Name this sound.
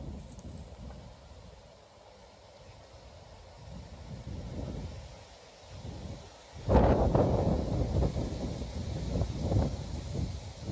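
wind noise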